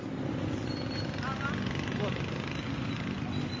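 Steady roadside traffic noise with wind rumbling on the phone's microphone.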